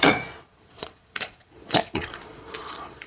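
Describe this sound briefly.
A hen's egg cracked against the rim of a stainless steel bowl.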